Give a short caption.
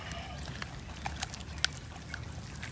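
Several cats chewing and tearing at a cooked chicken carcass, with scattered sharp clicks and crunches of teeth on meat and bone.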